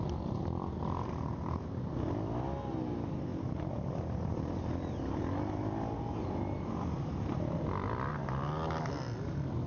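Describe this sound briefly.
Several dirt bike engines running and revving, the pitch rising and falling again and again as the bikes labour up a muddy climb.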